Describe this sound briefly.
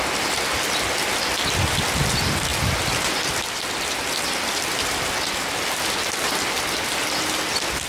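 Steady heavy rain falling on a garden and pouring off a roof edge: a dense, even hiss dotted with individual drop ticks.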